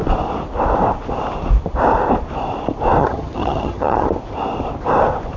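A hiker breathing hard and panting while climbing a steep trail, about one heavy breath a second, with a sharp click of a step or stick on rock about four seconds in.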